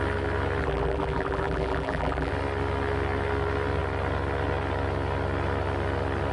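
Paramotor engine and propeller running steadily in cruising flight, an even drone.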